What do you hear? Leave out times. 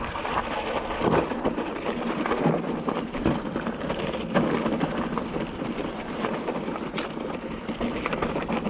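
Mountain bike tyres crunching and rattling over loose rock and dirt on a fast descent, with a steady clatter of the bike's parts and several sharper knocks as the wheels strike rocks.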